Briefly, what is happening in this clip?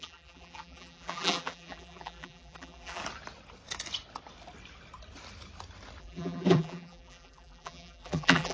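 Water splashing and trickling.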